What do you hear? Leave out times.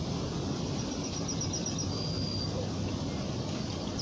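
Outdoor ambience with a steady low background rumble. Small birds chirp high over it.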